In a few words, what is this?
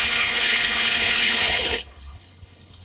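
cordless drill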